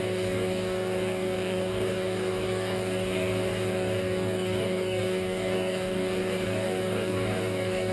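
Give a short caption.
A powered parachute's engine and propeller drone steadily in flight at a constant throttle, one unchanging pitch with no revving up or down.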